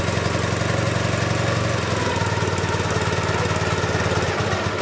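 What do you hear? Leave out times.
Dnepr MT motorcycle's flat-twin (boxer) engine idling steadily, heard close to its exhaust muffler.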